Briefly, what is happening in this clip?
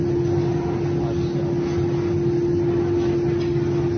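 Oxy-acetylene torch flame burning steadily as it heats a steel bar clamped in a vise, under a loud, unbroken shop hum.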